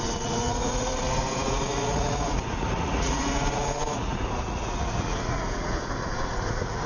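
Suzuki RM250 two-stroke dirt bike engine pulling hard, its pitch climbing, dropping at a gear change about two and a half seconds in, then climbing again before holding steadier. Heavy wind rush on the helmet microphone runs underneath.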